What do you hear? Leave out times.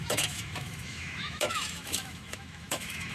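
A pickaxe striking hard-packed soil.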